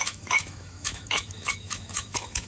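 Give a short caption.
Metal pestle pounding garlic and green chillies in a small aluminium mortar.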